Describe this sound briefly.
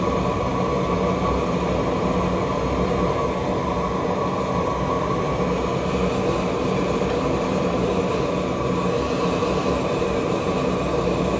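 A large propane torch burning with a steady roar as it heats a steel branding stamp for marking tools.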